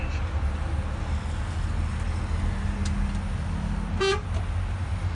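Steady low engine rumble from inside a moving vehicle's cabin, with one short vehicle horn toot about four seconds in.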